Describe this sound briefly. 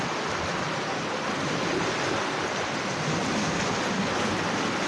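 Steady wash of small waves breaking on a boulder-and-pebble shore.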